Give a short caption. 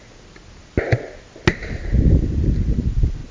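Shotgun shots.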